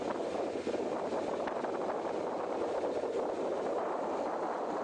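Motorboat under way at speed: a steady, loud mix of engine noise, rushing water from the wake and wind buffeting the microphone.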